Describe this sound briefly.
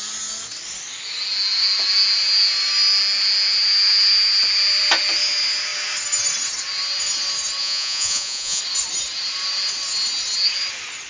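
Handheld rotary tool with a small cut-off disc, running at high speed and cutting a thin metal wire held in pliers: a high-pitched whine over grinding hiss.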